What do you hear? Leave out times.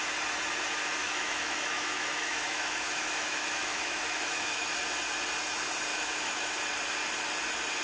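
Handheld hair dryer blowing steadily, held close to a wet acrylic-poured canvas to push the paint across it in a Dutch pour.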